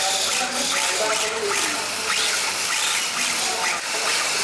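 Hand tufting gun running as it shoots yarn into a carpet's backing cloth, a steady mechanical noise.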